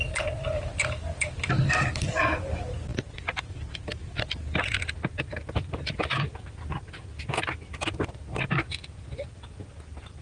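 Irregular metallic clicks and clinks of a screwdriver and small steel parts being handled on an industrial straight-stitch sewing machine during reassembly. The sharpest knock comes about six seconds in.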